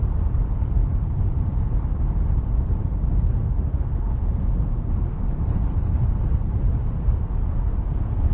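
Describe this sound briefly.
Motorcycle cruising steadily at about 65–70 km/h: a constant low rush of wind on the bike-mounted microphone, with road and engine noise beneath it.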